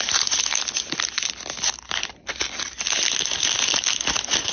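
Shiny plastic wrappers from a 5 Surprise Mini Brands capsule being handled and pulled open, with dense rapid crinkling and some tearing. There is a short lull a little after two seconds in, then the crinkling is louder again.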